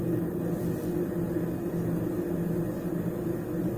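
Steady low mechanical hum with a soft hiss.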